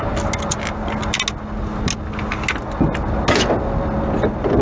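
Metal clicks and clinks of a ratchet tie-down strap's buckle and hardware being handled as the webbing is threaded through it, with one sharp click about three and a half seconds in.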